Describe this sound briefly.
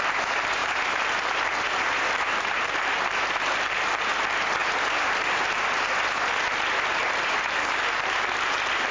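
Audience applauding steadily, a dense even clapping that goes on throughout.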